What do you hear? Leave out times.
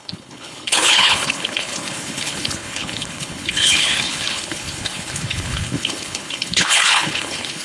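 Chicken liver cutlets deep-frying in hot oil in a large wok: steady sizzling and bubbling.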